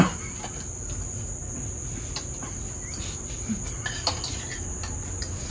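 Crickets trilling steadily at a high pitch, with scattered light clicks of spoons against bowls.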